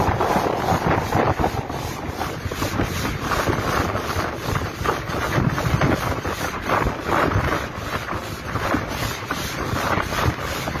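Steam locomotive running along the line, heard from its cab, with wind rushing over the microphone; a faint even pulse comes about three times a second.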